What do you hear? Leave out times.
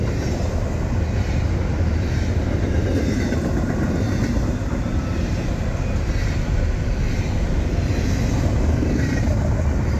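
BNSF double-stack intermodal freight train rolling past close by: a steady, loud rumble of the well cars with repeating clicks as the wheels pass over rail joints.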